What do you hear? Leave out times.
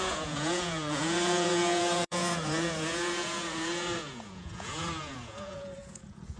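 Yamaha quad bike's engine revving hard, its pitch rising and falling over and over as the throttle is worked, with a few brief drops in revs.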